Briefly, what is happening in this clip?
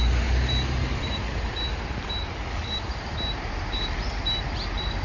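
Road traffic.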